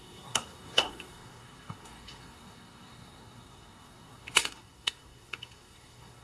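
Several sharp clicks and light taps, spread out, the loudest a little over halfway through, as a candle in a glass holder is lit with a long-nosed butane utility lighter.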